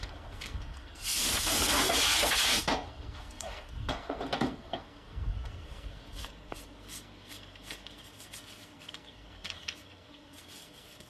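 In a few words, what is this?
air blow gun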